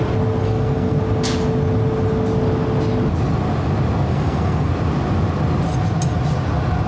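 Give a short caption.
Steady low roar of a glassblowing workshop's furnace, running unchanged throughout.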